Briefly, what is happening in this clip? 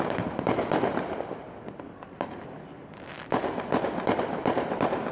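Aerial fireworks bursting one after another.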